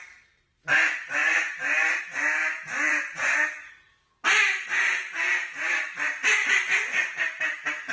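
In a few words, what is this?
duck call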